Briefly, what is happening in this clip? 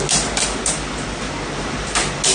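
A carrion crow's feet clicking and tapping on a sheet-metal surface as it steps about restlessly: a quick, irregular series of sharp taps in two bouts with a short pause between.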